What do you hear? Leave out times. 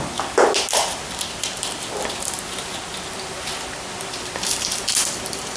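Blue-and-gold macaw cracking and nibbling a nut held in its foot: irregular sharp cracks and crunches from its beak.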